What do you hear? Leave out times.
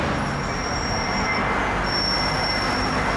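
Jet engines of an Airbus A318 climbing out after takeoff: a steady rushing noise with a faint whine that slowly falls in pitch.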